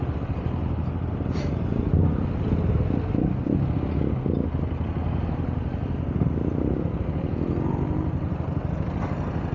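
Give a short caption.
Yamaha MT-15's single-cylinder engine running at low speed.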